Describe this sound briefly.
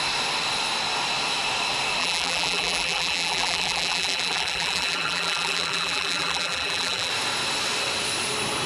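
Jet engines of an F-22 Raptor, its twin Pratt & Whitney F119 turbofans, running at taxi power: a steady whine of several high tones over a rushing hiss.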